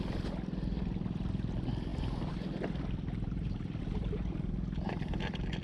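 Steady wash of wind and water against breakwater rocks, with a low hum beneath and a few faint taps near the middle and toward the end as a fishing rod is wedged between the boulders.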